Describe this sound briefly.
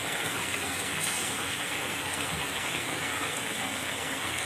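Urad dal vadas deep-frying in hot oil in a kadhai.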